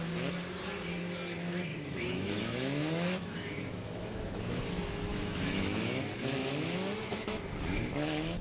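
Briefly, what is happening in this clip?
Several stripped-out derby cars' engines revving hard all at once, their pitches climbing and falling over one another, with scattered knocks of cars hitting each other and tyres spinning in the mud.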